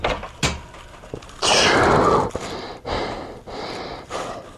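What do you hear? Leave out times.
Hard exhalations and gasps of a lifter straining through a set of incline bench presses to failure, with scattered sharp clicks and knocks from the weights.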